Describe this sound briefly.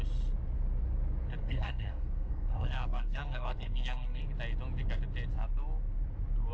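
Cabin noise of a Suzuki Karimun Wagon R cruising on a highway: a steady, loud low rumble of engine and road noise, with a voice heard off and on over it.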